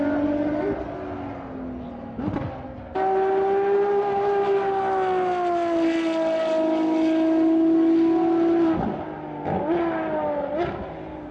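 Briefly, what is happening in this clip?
Ferrari XX Programme V12 track cars, an FXX-K Evo and a 599XX, running hard on the circuit in several separate passes.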